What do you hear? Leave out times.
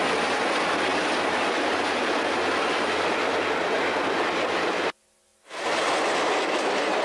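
A Rio Grande diesel locomotive running as it approaches and passes.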